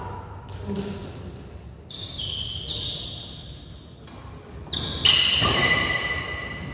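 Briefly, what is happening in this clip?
Badminton doubles rally: sharp racket strikes on the shuttlecock, echoing in the hall, with shoes squeaking on the court floor.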